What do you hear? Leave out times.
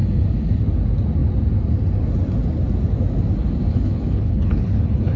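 Airliner cabin noise on approach: a loud, steady low rumble of jet engines and rushing airflow heard through the fuselage, with a faint steady hum.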